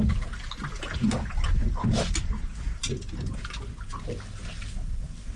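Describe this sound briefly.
Water lapping against the hull of a small drifting fishing boat.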